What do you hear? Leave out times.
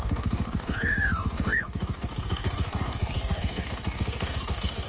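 2021 Yamaha YZ450F's 450 cc single-cylinder four-stroke engine idling.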